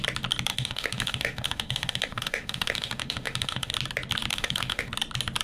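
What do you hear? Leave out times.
Typing on a KL-90 mechanical keyboard fitted with lubed and filmed 67g Tangerine linear switches, an aluminum plate and 4mm foam: a fast, steady stream of keystrokes.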